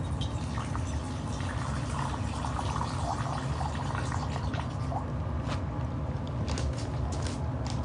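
Miniature pinscher puppies eating kibble from a plastic bowl: wet chewing and lapping, with a run of small clicks in the last couple of seconds as food knocks against the bowl. A steady low hum lies underneath.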